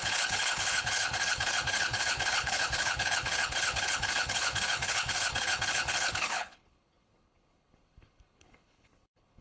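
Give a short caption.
Motorcycle engine spun over on its electric starter with the spark plugs disconnected, for a compression test with a gauge fitted.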